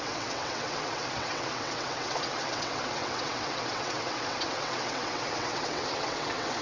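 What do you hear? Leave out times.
Downpour of rain falling steadily, a faint even hiss with a few close drops ticking sharply now and then.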